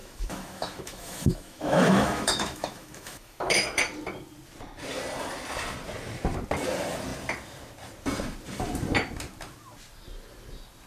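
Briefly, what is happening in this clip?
Plastic milk-carton bottles and glass cups with bamboo lids being set down and slid into place on a shelf: irregular knocks and clinks.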